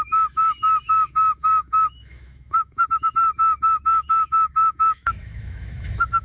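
A person whistling one short note over and over, about five a second, in three runs with brief pauses between, calling a zebra dove to a handful of seed.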